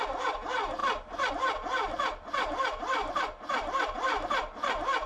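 A 1980 Suzuki GSX1100E four-cylinder engine turning over on its electric starter, a steady rhythmic cranking with several pulses a second. It is being cranked for a spark test on the ignition lead for cylinder 2, which sparks across the tester gap.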